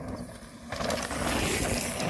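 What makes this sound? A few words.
bicycle tyres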